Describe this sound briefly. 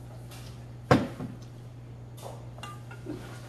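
Tableware sounds.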